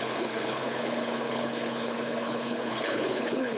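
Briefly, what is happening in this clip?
Farm stock tractor engine running steadily under load while pulling a weight-transfer sled at a slow, even pace.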